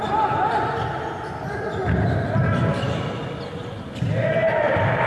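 Basketball bouncing on an indoor court during play, a few dull thuds, with players' voices calling out over them.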